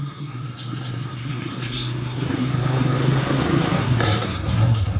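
A motor vehicle engine running steadily, growing louder over the first three seconds, with a few light metal clicks.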